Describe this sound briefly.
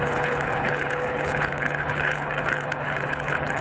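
Car engine and road noise while driving, the engine note falling and rising again as the speed changes.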